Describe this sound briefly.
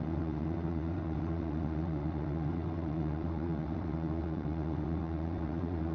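Steady jet engine and airflow noise heard inside the cabin of a Boeing 737-800 airliner, a loud even rush with a constant low hum from its CFM56-7B engines.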